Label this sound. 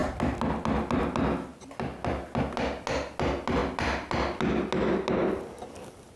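chisel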